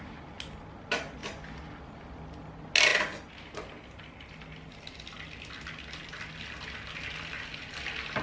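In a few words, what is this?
pouring water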